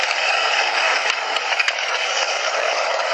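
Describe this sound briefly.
Skateboard wheels rolling over concrete with scattered clicks and knocks from cracks and the board. It is heard tinny and thin through a camcorder's small playback speaker.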